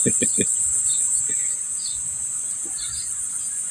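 Steady, high-pitched insect chorus trilling, with a few faint bird chirps scattered through it.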